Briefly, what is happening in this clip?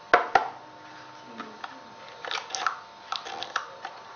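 A cardboard phone box and its white insert tray being handled on a tiled floor.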